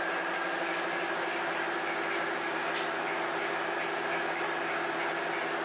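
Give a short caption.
Magnetic particle inspection machine running with a steady mechanical hum made of several held tones, and a few faint ticks.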